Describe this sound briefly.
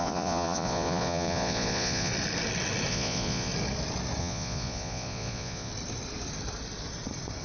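Model railway train running along the track.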